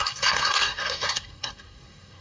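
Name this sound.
book pages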